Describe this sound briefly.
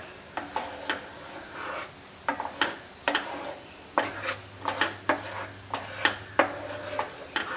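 Spatula stirring a thick milk-powder mixture in a nonstick pan, scraping and tapping against the pan in a quick, irregular run of clicks and scrapes.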